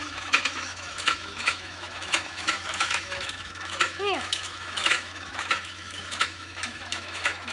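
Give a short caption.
Let's Go Fishin' toy fishing game running. Its battery motor turns the plastic pond with a steady whir and a constant stream of clicks and rattles. Plastic taps from the fishing poles and fish pieces are mixed in.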